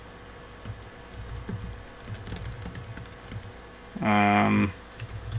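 Light typing on a computer keyboard, scattered soft keystrokes while a command is entered in a terminal. About three-quarters of the way in, a short hummed voice sound lasting about half a second stands out as the loudest thing.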